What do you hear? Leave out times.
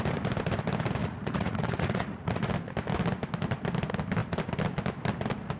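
Fireworks finale: aerial shells bursting in rapid, overlapping bangs and crackles.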